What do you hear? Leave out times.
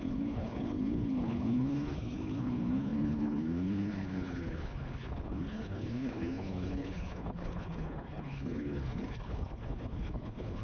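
GASGAS EC300 two-stroke enduro motorcycle being ridden, its engine pitch rising and falling again and again as the throttle is opened and closed.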